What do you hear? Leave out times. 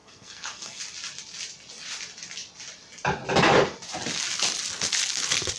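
Plastic packaging rustling and crinkling as small packets of embellishments are handled.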